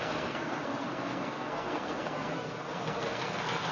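ESU H0-scale Class 66 model locomotive running round the layout track with its sound functions off: a steady whir of its electric motor and the rattle of its wheels on the rails. It is running smoothly.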